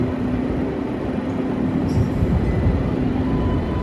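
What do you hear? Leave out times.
MBTA Green Line light-rail trains running on street track close by: a steady rumble of wheels on rail with electric motor hum and whine.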